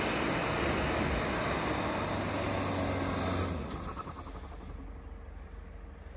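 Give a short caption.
A 2009 Mitsubishi L200 Triton pickup's engine working off-road, its pitch rising and falling as the revs change.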